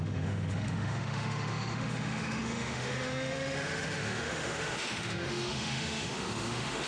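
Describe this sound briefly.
Turbocharged Ford Mustang's engine heard from inside the cabin, running hard under drift driving, its pitch rising and falling as it revs up and down.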